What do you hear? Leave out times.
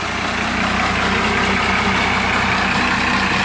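A pickup truck's engine running loud.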